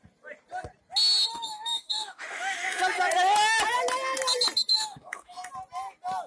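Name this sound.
crowd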